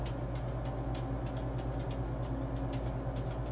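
A steady low background hum with faint, scattered light ticks over it.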